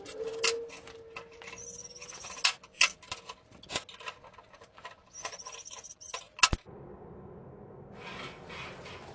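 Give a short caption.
Hand twisting wrench clinking, knocking and squeaking on a hot steel bar clamped in a vise as the bar is twisted.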